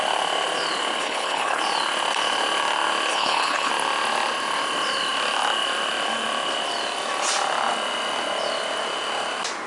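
Hypervolt percussion massager running with a steady electric motor hum while it is pressed into a thigh muscle. A single sharp click sounds about two and a half seconds in.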